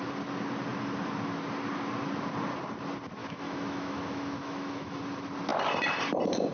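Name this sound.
bowling ball impact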